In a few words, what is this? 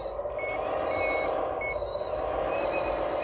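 RC loader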